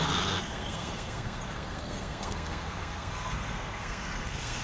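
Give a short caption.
City street traffic.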